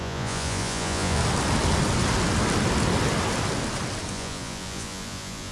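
Surf washing over a black sand beach: a dense, rushing hiss of breaking foam that swells from about half a second in and eases off toward the end.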